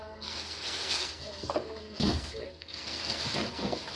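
A clay-trimming turning tool scraping against the plastic rim of a potter's wheel tray, then one sharp knock about two seconds in, over the low steady hum of the running electric wheel.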